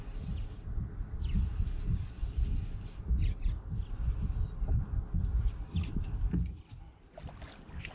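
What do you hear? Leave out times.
Gusty wind rumbling on the microphone on the front deck of a bass boat.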